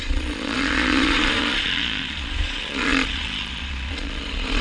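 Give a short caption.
A motor vehicle's engine running while driving, its pitch rising and falling at times, with clatter and a low rumble.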